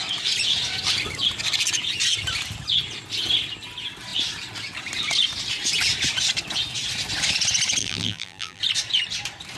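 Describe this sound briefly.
A flock of budgerigars chattering and chirping continuously, with wing flutters and small clicks as they jostle over their food.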